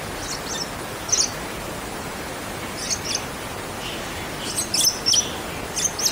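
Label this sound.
parakeet chick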